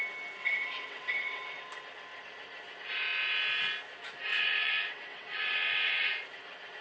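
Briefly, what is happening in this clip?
Sound decoder of an HO-scale Santa Fe diesel locomotive model playing through its small speaker.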